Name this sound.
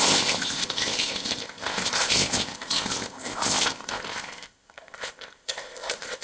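toy cars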